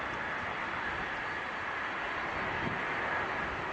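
Jet airliner engines running: a steady rush of noise with a faint high whine held throughout.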